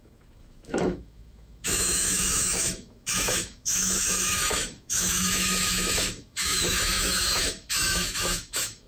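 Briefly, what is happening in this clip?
Small plastic-geared SG90 continuous-rotation micro servos whirring in many stop-start bursts as the 3D-printed mini track loader drives its tracks.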